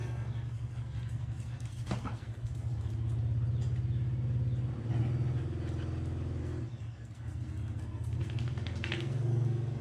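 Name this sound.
machine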